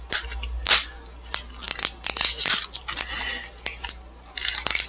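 Cardboard packaging of a makeup palette being handled and opened by hand: irregular sharp clicks, snips and short rustles.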